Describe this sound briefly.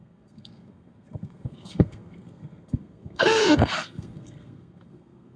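A man gagging and retching.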